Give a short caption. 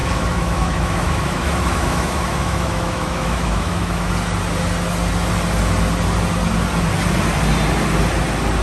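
A car running: a steady low hum over a constant wash of engine and road noise.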